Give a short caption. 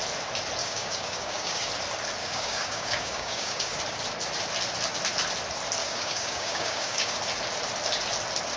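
Heavy rain falling steadily, with many sharp individual drop impacts over a dense, even hiss.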